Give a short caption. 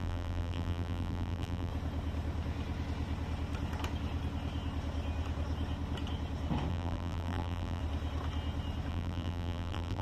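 A steady low engine hum with a fine even pulse, heard from inside a car. A few faint knocks come through it at intervals: logs being set down by a forestry crane onto a log trailer.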